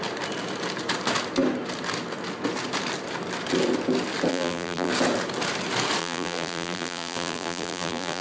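Plastic courier mailer bag crinkling and crackling as it is slit with a pocketknife and torn open by hand. A cardboard box is then pulled out of it.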